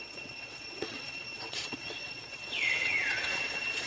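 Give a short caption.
Forest ambience with a steady, high insect drone.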